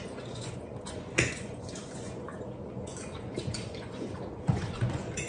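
Cutlery clinking and scraping on dinner plates during a meal: a few scattered light knocks, the sharpest about one and a half seconds in.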